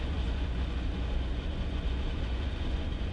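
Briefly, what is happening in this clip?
Single-engine light aircraft's piston engine and propeller running steadily at low taxi power, heard from inside the cockpit as a constant deep rumble.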